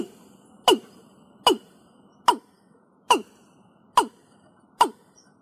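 Watercock calling: a steady series of eight short, deep notes, each dropping in pitch, evenly spaced a little under a second apart.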